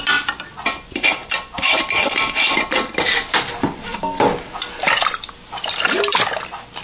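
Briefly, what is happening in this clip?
Liquid splashing and glass clinking in a half-gallon glass mason jar as hard-boiled eggs go into vinegar and beet brine and are pushed down among the sliced beets, a quick run of knocks and clinks.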